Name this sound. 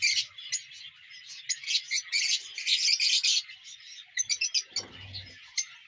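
lovebird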